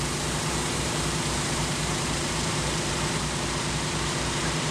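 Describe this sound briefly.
An engine running steadily at constant speed, with an even low throb and a steady hum and hiss.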